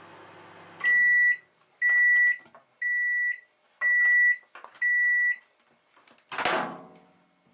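Morphy Richards Accents microwave oven ending its cycle: the low running hum cuts off about a second in, then the oven sounds five high beeps about a second apart to signal that cooking is done. Near the end the door release opens with one sharp clunk.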